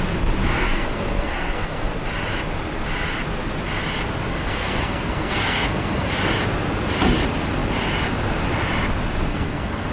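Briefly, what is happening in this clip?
Volvo L180H wheel loader's diesel engine running with a deep steady rumble as it works a pile of sugar beets.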